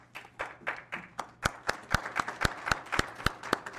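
A small group applauding, with one person's claps loud and close to a microphone, about three to four a second, from about one and a half seconds in.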